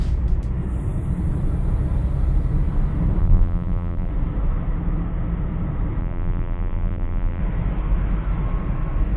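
Steady road and engine noise of a moving car heard from inside the cabin, a low rumble with a rushing hiss over it.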